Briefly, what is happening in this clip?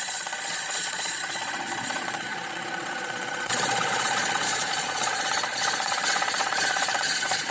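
Wood lathe spinning a redwood vase while a long hollowing bar cuts out the inside of its neck: a steady scraping of the cut with a fast, even pulse from the turning work.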